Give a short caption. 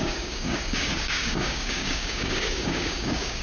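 Greater one-horned rhinoceros pushing through forest undergrowth.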